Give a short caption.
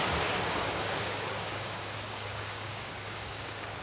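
Sea waves washing ashore over a steady hiss of surf.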